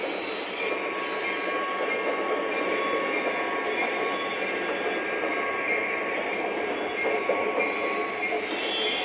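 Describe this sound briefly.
Lionel O-gauge model freight train hauled by GP35 diesel locomotives, running steadily along the three-rail layout: a continuous rolling rumble with faint thin tones that come and go.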